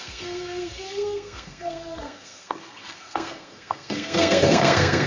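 Chef's knife slicing a tomato on a wooden chopping board, the blade tapping the board sharply twice around the middle, over the steady sizzle of onions frying in a pan. About three and a half seconds in comes a loud hissing burst lasting just over a second.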